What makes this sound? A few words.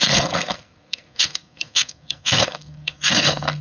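ferro rod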